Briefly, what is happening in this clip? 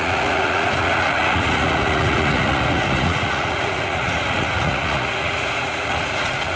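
John Deere 7530 tractor's six-cylinder diesel running under load while pulling a Massey Ferguson 185 large square baler through hay.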